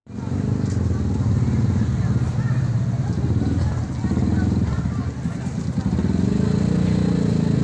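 A small motorcycle engine idling steadily, getting louder near the end, with the voices of a waiting crowd beneath it. The audio drops out for a split second just after the start.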